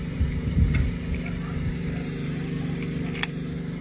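Steady low mechanical hum, with a few light scrapes and clicks of a hand digging in dry sand. A brief louder low rumble comes in within the first second.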